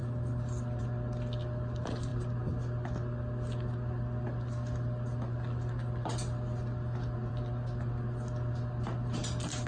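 Black platform heels with thick rubber-lugged soles knocking on a tiled floor in a few separate, spaced-out steps, the loudest near the end, over a steady low hum.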